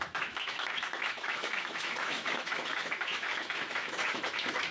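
Audience applauding: many people clapping at once, starting suddenly and fading out near the end.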